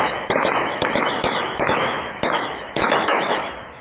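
Gunfire: about a dozen sharp shots in quick, uneven succession, each trailing into an echo. This is police firing on the attacker's truck.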